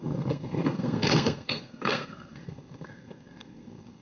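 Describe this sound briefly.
Toy subway cars pushed by hand along a wooden toy train track: faint scattered ticks.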